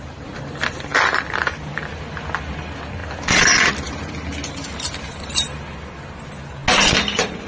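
Titanium-coated hex-shank tap drill bits and their small plastic case being set down on a board: a few light clicks, then two louder metallic clattering clinks, one about three seconds in and one about six and a half seconds in.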